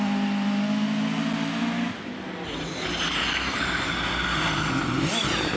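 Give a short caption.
Rally cars at full speed on a gravel forest stage, one after another, their engines revving up and dropping with each gear change and lift off the throttle.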